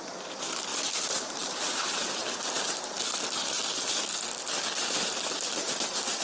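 Thin disposable plastic glove crinkling and crackling as it is worked onto a hand, starting about half a second in.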